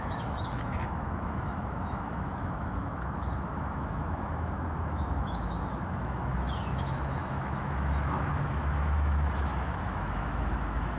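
Steady outdoor background hiss with a few faint, short bird chirps about halfway through. A low rumble on the microphone comes in near the end.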